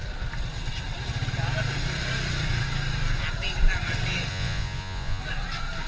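An engine running steadily with a low rumble, with faint voices in the background.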